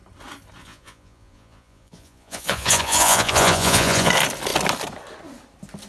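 Dry dog kibble poured from a plastic sack into a stainless steel bowl: after some light rustling of the bag, a dense rattle of hard pieces hitting metal for about two seconds, tailing off as the pour ends.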